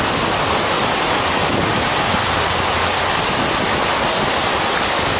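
Steady rushing noise of surf on a beach.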